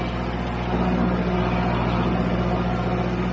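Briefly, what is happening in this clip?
Kubota L4600 compact tractor's four-cylinder diesel engine running steadily while pulling a land leveler slowly over asphalt millings.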